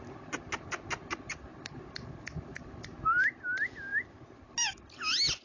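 Indian ringneck parakeet making a quick run of sharp clicks, then three short rising-and-falling whistles, and two short wavering calls near the end.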